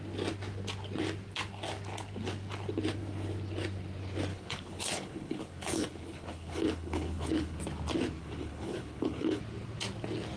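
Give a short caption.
Close-up crunching and chewing of raw bitter gourd: irregular sharp crunches as the firm, bumpy flesh is bitten and chewed, continuing throughout.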